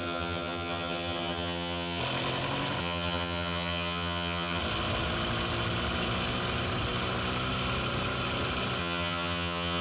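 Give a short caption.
Motorized bicycle's small engine.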